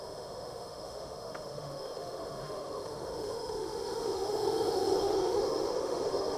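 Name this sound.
steam locomotive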